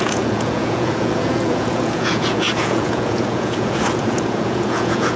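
Metal bee smoker being picked up and handled, with scraping and clicks, then its bellows squeezed in several quick puffs near the end, over a steady low hum.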